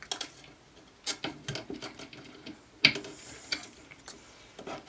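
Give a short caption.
Picture-hanging wire being wrapped tightly around a small screw-in hook on a wooden board: scattered light clicks, taps and scrapes of wire and hook.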